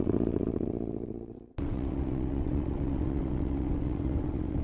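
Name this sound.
motorcycle engine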